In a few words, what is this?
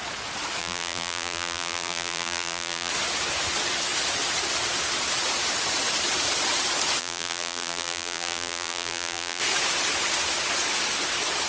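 waterfall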